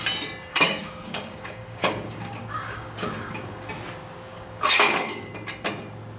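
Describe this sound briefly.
Metal clanks and scrapes of a tractor exhaust pipe and muffler being wrestled into place by hand, in irregular bursts.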